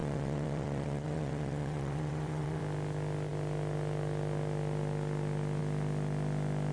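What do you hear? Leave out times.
Steady electrical hum: one low buzzing tone with several higher tones above it, unchanging throughout, with no wheel clatter or other events.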